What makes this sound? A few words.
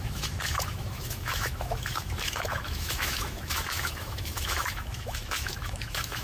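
creek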